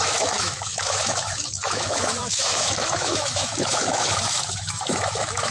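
Shallow water splashing and trickling as a woven bamboo scoop net is pushed and lifted through the water by a man wading at a muddy bank, with a few louder splashes.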